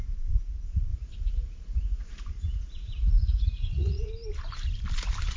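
A hooked fish splashing and thrashing at the water's surface as it is reeled in, starting about four and a half seconds in. Before that, birds chirp in the background.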